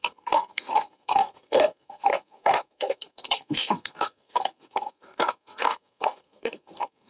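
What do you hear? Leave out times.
Close-miked crunching of brittle slate chips bitten and chewed.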